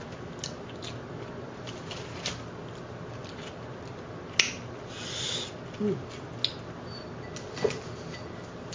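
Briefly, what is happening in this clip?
Close-up eating sounds of fried chicken: crisp crunching, chewing and lip smacks, with sharp clicks scattered throughout and a few louder snaps, over a steady low hum.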